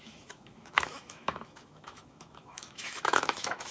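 Paper pages of a picture book being handled and turned: two soft taps a little after half a second in, then a short rustle of paper.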